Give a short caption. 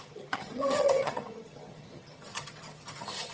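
A knife cutting through a pan-cooked semolina harcha on a wooden board, heard as light, scattered clicks and scrapes.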